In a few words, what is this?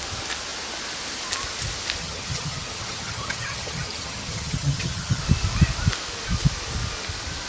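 wind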